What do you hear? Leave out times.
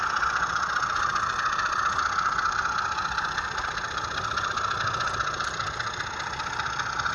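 00 gauge model train running along its track: a steady mechanical whirr of the small electric motor and wheels on the rails, wavering slightly with speed, heard from the camera riding on the train.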